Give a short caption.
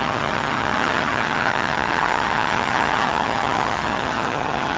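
Steady, loud outdoor noise of airliner jet engines mixed with road traffic.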